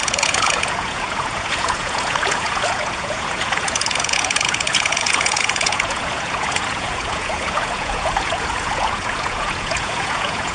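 River water running over a shallow riffle. At the very start and again about four seconds in, there is a short burst of rapid ratcheting clicks from the fly reel being wound in on a hooked fish.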